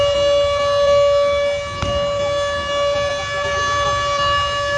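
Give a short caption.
A loud siren-like tone held steadily on one pitch, never rising or falling, over the murmur of a large crowd.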